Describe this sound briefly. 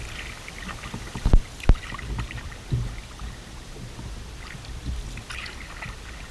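Kayak paddle strokes.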